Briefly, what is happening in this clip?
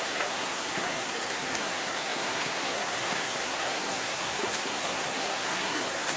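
Steady rushing of a waterfall and the water running below it, an even noise that holds at one level throughout.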